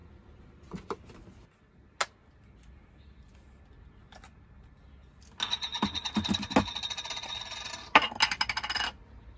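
Small metal camera lens and lens cap being handled on a tabletop: a few separate clicks and a short ringing ping, then, a little past halfway, a few seconds of dense, rapid metallic clicking and rattling with a ringing tone, briefly broken once before it stops.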